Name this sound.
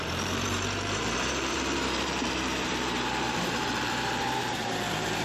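tractor engine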